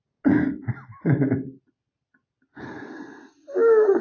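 A man laughing in three short bursts, then a quieter breathy stretch and another burst of laughter near the end.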